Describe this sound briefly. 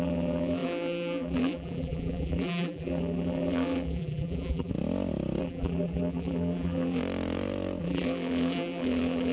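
Dirt bike engine heard from the rider's helmet camera while it is ridden hard around a motocross track. The pitch climbs as the throttle opens and drops back as it closes, over and over, with a few short knocks from the bike over rough ground.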